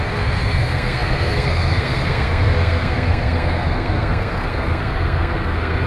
A lot of people are waiting to watch planes take off and land, Aircraft flying through, Traffic Sound
Binaural recordings, ( Proposal to turn up the volume )
Zoom H4n+ Soundman OKM II
Taipei City, Taiwan, 15 February 2014, ~16:00